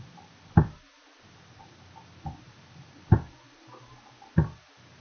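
A handful of short, sharp knocks or taps at uneven intervals, the loudest about a second in and twice more in the second half.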